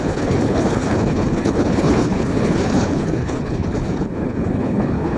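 Steady rushing of wind and road noise from a moving vehicle, with no clear engine note, easing off slightly near the end.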